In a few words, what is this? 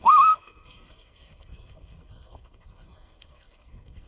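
whistle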